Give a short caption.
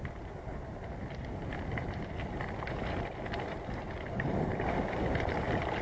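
Bicycle being ridden along a path: rolling tyre noise and wind buffeting the microphone, with many small clicks and rattles.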